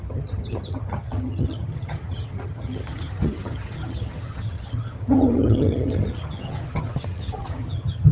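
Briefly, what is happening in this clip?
Birds calling: quick high chirps repeat throughout over lower, rougher calls.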